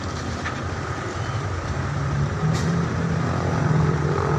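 Heavy truck diesel engine running, revving up about two seconds in and staying higher as the crane takes the weight of a container cabin and lifts it.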